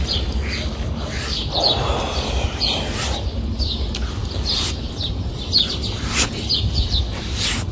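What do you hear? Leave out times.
Small birds chirping in many quick, short, high notes, over the splashing and dripping of a wet sponge being dipped in a water bucket and rubbed over a horse's coat.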